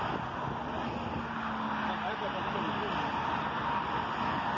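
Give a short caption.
Steady road traffic on a multi-lane road close by: cars passing one after another, their tyre and engine noise merging into a continuous hum.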